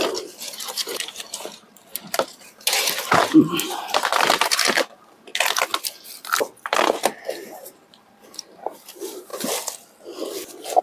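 Dry branches, twigs and leaf litter crackling and crunching as brush is pulled up and dragged by hand. The crackle comes in irregular bursts and is loudest from about two and a half to five seconds in.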